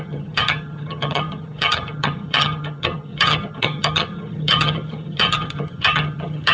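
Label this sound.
ratchet wrench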